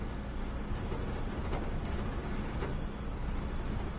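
Sleeper coach bus driving at highway speed, heard from inside the front cabin: a steady low engine drone and road noise, with a few faint clicks or rattles.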